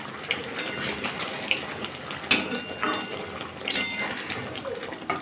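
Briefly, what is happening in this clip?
A spatula stirring kofta curry in a metal kadai: wet sloshing of the thick gravy, with scrapes and a few sharp clinks of the spatula against the pan.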